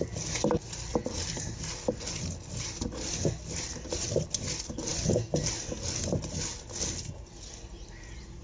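Stone roller of an ammi grinding stone being pushed back and forth over fresh wet grass on the stone slab: quick rhythmic scraping strokes, about three a second, with occasional louder knocks of stone on stone. The strokes stop about seven and a half seconds in, leaving softer sounds of the wet mash being handled.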